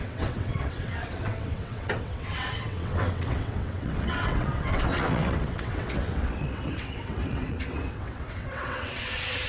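Passenger train pulling slowly out of a station, heard from aboard: a low rumble with irregular knocks and clanks from the wheels and cars, and a thin high wheel squeal about three-quarters of the way through. Near the end a loud, even hiss sets in.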